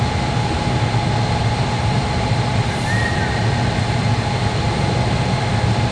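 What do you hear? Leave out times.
A steady mechanical drone: a low hum with fainter high tones above it.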